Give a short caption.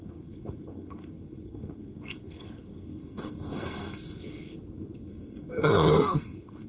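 A few faint clicks as sparkling water is drunk from a plastic bottle.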